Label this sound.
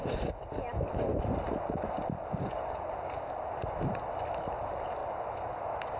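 footsteps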